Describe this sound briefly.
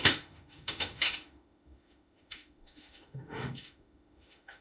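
Stoneware utensils clinking against a stoneware utensil jar and each other as they are handled.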